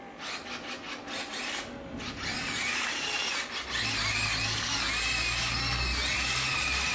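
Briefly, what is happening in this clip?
The two servo motors of a small 3D-printed robot tank whine as they drive its tracks. The pitch wavers as the motors speed up, slow down and stop briefly several times while the tank steers to follow a ball.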